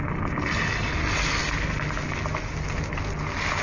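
Beaten egg frying in a thin layer of oil in a nonstick pan: a faint sizzle with scattered small crackles over a low steady hum.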